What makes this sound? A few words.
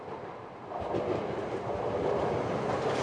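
train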